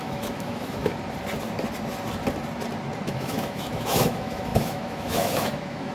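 Hands handling plastic toy parts off camera: scattered small clicks, a sharper knock about four and a half seconds in, and two short rustles, one around the middle and one near the end, over a faint steady room hum.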